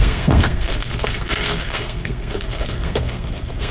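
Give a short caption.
Hands handling trading cards and their packaging: crinkling and tearing of wrapper and plastic, with scattered sharp taps and clicks and several longer stretches of rustling.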